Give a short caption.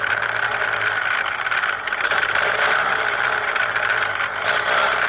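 KTM 200 EXC 200cc two-stroke enduro engine being ridden hard along a dirt trail, the revs rising and falling as the throttle is opened and closed.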